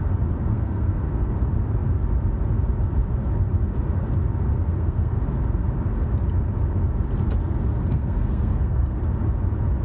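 Steady road and engine noise of a car driving at speed, heard from inside the cabin, with a couple of faint clicks near the end.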